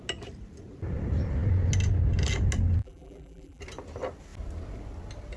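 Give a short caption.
Small metal clicks and taps from handling M5 screws, a hex driver and a blue aluminium extrusion beam with its bracket.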